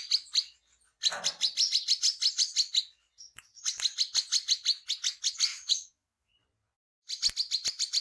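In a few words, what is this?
sunbird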